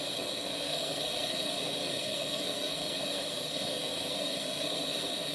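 Steady hiss and static from a TV news broadcast's live feed, heard through the TV's speaker; it comes in suddenly and stays even, with no voice.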